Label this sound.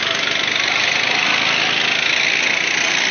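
go-kart engine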